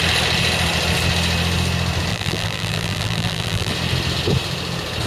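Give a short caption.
Iseki TX2160 compact tractor's small three-cylinder diesel engine running steadily while the tractor pulls a loaded trailer through deep mud.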